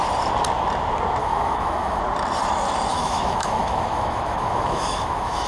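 Fishing reel being cranked while fighting a hooked catfish: a steady mechanical reeling sound, with two sharp clicks.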